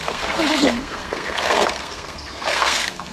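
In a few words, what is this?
splashing water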